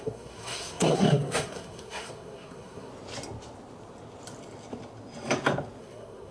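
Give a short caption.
Steel parts of a Brodbeck Ironworks belt grinder clanking, knocking and scraping as the flat platen attachment is taken off and a small-wheel attachment is fitted, with the grinder motor off.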